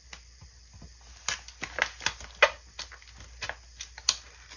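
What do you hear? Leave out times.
Sticker sheets and sticker book being handled at a desk, a clear sticker being pulled for the spread.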